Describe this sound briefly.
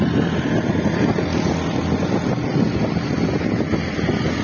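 Engine hum and road noise of a van driving along, heard from inside the cabin, steady throughout with some wind noise mixed in.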